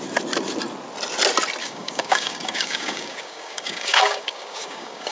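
Wood cracking and snapping in irregular sharp cracks, the loudest about one and a half seconds in and again about four seconds in, with smaller ticks between.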